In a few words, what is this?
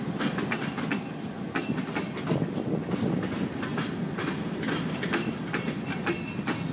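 freight train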